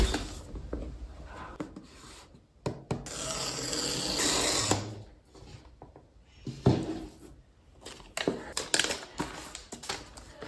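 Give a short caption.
Hands handling a cardboard laptop box, with rubbing and knocks on the cardboard.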